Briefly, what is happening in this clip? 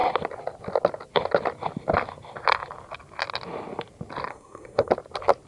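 Clear plastic tackle box and lure handled close to the microphone while changing lures: a string of sharp plastic clicks and knocks with rustling in between.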